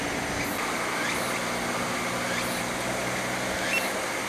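Outdoor roadside ambience: a steady low hum under a faint high-pitched chirping that repeats roughly once a second.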